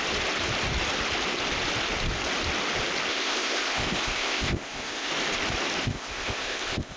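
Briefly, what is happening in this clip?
Shallow, fast mountain creek rushing over stones, a steady loud rush of water, with gusts of wind rumbling on the microphone.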